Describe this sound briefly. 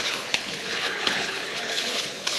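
Wrestlers' feet and bodies knocking and shuffling on a canvas-covered mat, with a few sharp thumps, under voices calling out from around the mat in a large hall.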